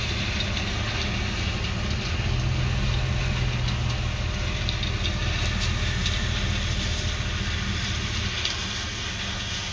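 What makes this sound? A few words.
combine harvester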